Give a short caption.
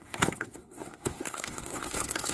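Cardboard calendar door pried open and a crinkly plastic wrapper crumpled and torn open by hand: a couple of light clicks.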